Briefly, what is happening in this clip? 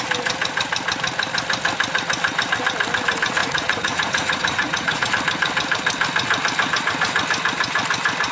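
Kubota RD85 single-cylinder diesel engine of a Quick G1000 Boxer hand tractor running steadily under load as the tractor plows a flooded rice paddy, with a rapid, even putter.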